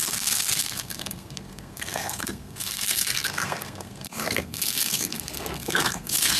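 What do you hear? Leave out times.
Hands squeezing and kneading slime in a bowl: dense crackling and popping, with foam beads crunching in the slime.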